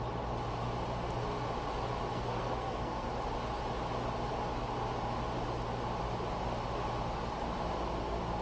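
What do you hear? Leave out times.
Cessna 172's engine and propeller droning steadily, heard inside the cabin, the pitch stepping down a couple of times as power comes off for the landing and rollout.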